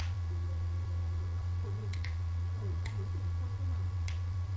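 Steady low electrical hum, by far the loudest sound, with a handful of sharp, isolated clicks spread through it.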